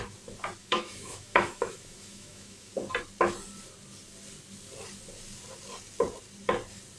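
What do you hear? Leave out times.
Wooden spatula stirring and scraping a thick onion-tomato masala around a nonstick frying pan, in irregular scrapes and taps, with a faint sizzle of the frying masala underneath. The masala and its spice powders are being sautéed until their raw smell cooks off.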